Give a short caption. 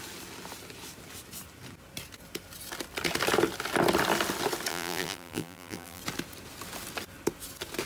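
Dry gym chalk crushed and crumbled between the hands: soft crackling crunches and crumbling powder.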